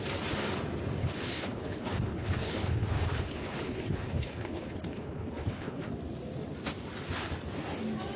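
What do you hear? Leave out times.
Hands crushing and crumbling dry, dusty cement shapes: irregular gritty crunches, with fine powder and grit falling away between them.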